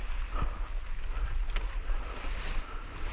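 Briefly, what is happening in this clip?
Wind rumbling on an action camera's microphone, with the rustle of brush, pine needles and a ghillie suit as the wearer moves through scrub.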